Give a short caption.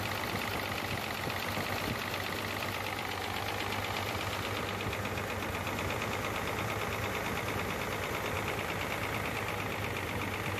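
Hino J08C inline-six turbodiesel idling steadily with a knock, which the mechanic traces to cylinders one and two of the overheated engine.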